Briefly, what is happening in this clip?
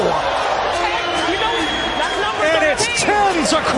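Arena crowd cheering and yelling in excitement at a dunk.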